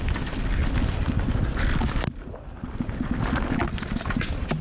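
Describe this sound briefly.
Wind buffeting a helmet-mounted GoPro's microphone as a mountain bike rolls fast down a dirt trail, with frequent sharp knocks and rattles from the bike over bumps.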